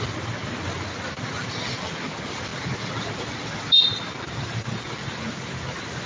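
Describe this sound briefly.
Steady road-traffic noise from cars, taxis and a bus crawling past in congested city traffic.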